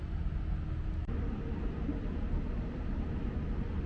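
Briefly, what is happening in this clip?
Electric local train running, a steady low rumble of wheels on rail.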